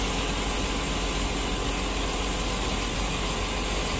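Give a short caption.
Compressor of an old Panasonic R22 split air conditioner running steadily with a rough, snoring-like grinding noise, as if it were working hard. The technician takes the noise for most likely a compressor low on oil, or one worn by long use; it is drawing about 6.9 A, high for a 1.5 PK unit.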